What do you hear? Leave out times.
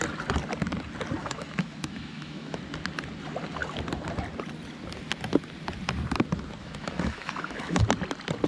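Rain falling, with many separate drops ticking sharply and irregularly close to the microphone over a steady hiss.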